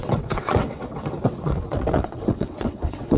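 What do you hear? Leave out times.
A cardboard toy box and its plastic packaging tray being handled: irregular rustling, scraping and light knocks.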